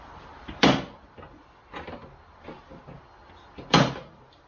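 Hard plastic knocks and clicks as the plastic frunk tub and its clipped-in light housing of a Tesla Model Y are pried and worked loose by hand: two loud sharp knocks about three seconds apart, with fainter clicks between.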